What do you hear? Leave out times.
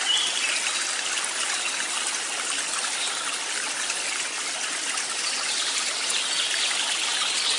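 Potato chunks deep-frying in hot oil in a wok, a steady sizzle.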